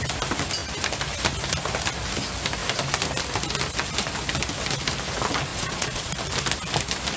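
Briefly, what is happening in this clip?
Hail falling steadily on a gravel yard: a dense crackle of small impacts over a constant high hiss.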